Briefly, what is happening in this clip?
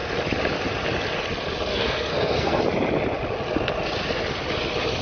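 Onewheel electric board rolling downhill on wet asphalt.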